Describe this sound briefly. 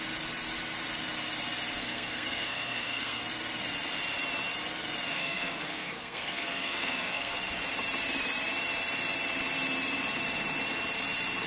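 WAP K21 21 V cordless drill-driver running under load, drilling a hole into a steel piece held in a vise.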